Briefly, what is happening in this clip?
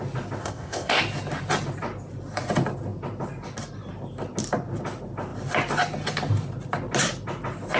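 A knife cutting an apple into wedges and trimming out the core on a plastic cutting board: irregular crisp cuts and knocks of the blade against the board.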